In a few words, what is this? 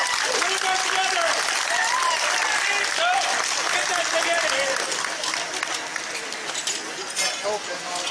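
metal clanks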